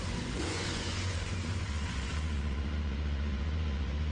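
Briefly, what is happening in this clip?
CFMOTO 450SS parallel-twin engine idling through its stock muffler, loud and steady.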